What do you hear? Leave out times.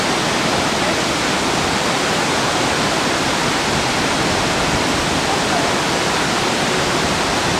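Steady rushing of Webster's Falls and the tumbling creek water below it.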